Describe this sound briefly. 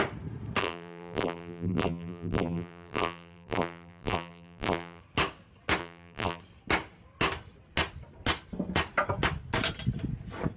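Hand hammer forging a red-hot leaf-spring steel knife blank on an anvil.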